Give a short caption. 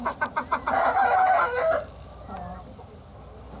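Hen calling at the nest while laying an egg.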